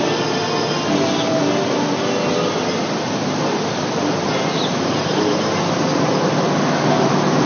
North Berkeley Sunday Morning Coming Down
Sunny Sunday morning coming down, new millennium version